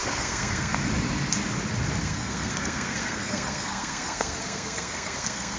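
Melting snow dripping and dropping from snow-laden conifer branches, a steady rain-like patter with scattered sharp ticks of drops landing. A low rumble, loudest at the start, fades over the first few seconds.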